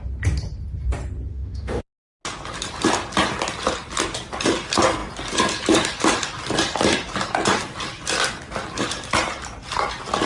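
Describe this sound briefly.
Two long-haired dachshunds eating dry kibble from bowls.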